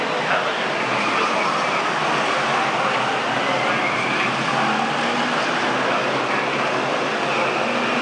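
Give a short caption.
A pack of BriSCA F1 stock cars racing on the oval, their V8 engines running hard together in a dense, continuous noise, with engine notes repeatedly rising and falling as the cars accelerate out of the bends.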